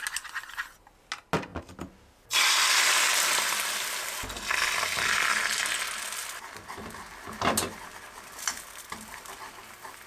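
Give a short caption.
Chopsticks rapidly beating eggs against a plastic measuring cup, a fast run of clicks.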